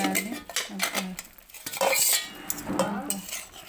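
A metal spatula clinks and scrapes against an aluminium pot lid and an iron kadai as the lid comes off and the boiled chopped banana flower is stirred. The loudest clatter comes about two seconds in.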